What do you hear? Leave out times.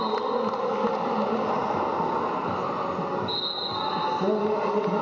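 Spectators in a large hall shouting and chanting over the rolling and clatter of quad roller skates on a wooden sports floor during a roller derby jam.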